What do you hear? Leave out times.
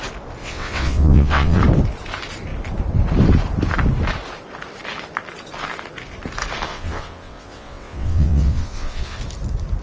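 Footsteps crunching on gravel and dirt ground, with scattered short clicks.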